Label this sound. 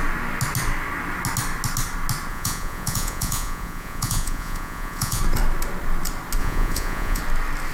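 computer mouse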